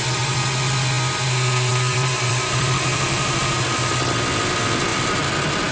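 Heavily distorted, digitally processed audio: a steady low buzzing drone under a dense hiss, the drone breaking off briefly a few times.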